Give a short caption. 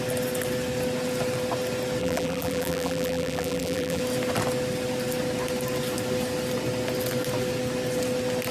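Photocards being handled and slid into plastic binder sleeves: soft rustles and light plastic clicks.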